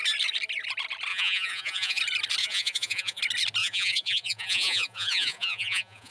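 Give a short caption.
A cage full of budgerigars chattering together: a dense, continuous stream of quick chirps, warbles and squawks, with a faint steady low hum underneath.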